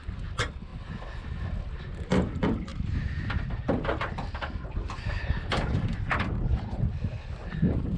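Wind rumbling on the microphone, with several sharp clicks and knocks scattered through it.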